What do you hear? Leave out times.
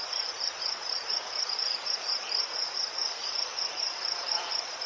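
Crickets chirping: one high-pitched, rapidly pulsing trill that goes on without a break, over fainter, lower chirps of other crickets.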